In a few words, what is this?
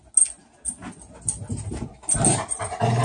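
dog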